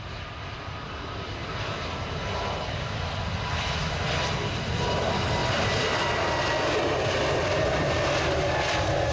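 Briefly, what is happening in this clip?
Airliner engines.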